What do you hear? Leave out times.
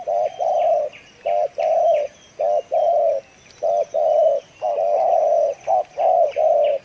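Spotted dove bow-cooing hard.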